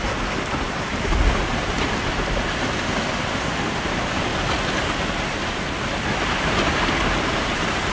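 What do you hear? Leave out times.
Ocean surf washing up a sandy beach: a steady rush of breaking waves and shallow water over the sand, with wind now and then rumbling on the microphone.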